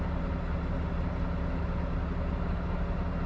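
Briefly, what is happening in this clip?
Heavy wrecker's diesel engine running steadily, a constant low drone without changes in speed.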